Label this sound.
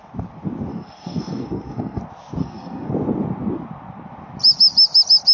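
dog whistle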